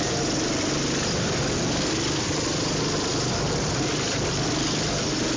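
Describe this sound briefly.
Small gasoline engines of rental go-karts running steadily on the track, loud and close, with a hiss of wind noise over them and the engine note rising and falling a little.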